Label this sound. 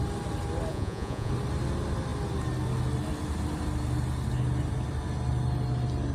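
boat engine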